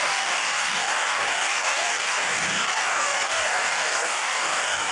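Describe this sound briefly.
Steady hiss of steam from a passing miniature live steam locomotive.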